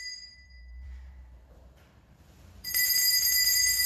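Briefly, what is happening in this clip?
Altar bells shaken at the elevation of the consecrated host.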